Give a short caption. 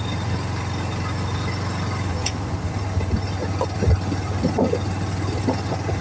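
Bajaj Pulsar NS125's single-cylinder engine running with a steady low hum.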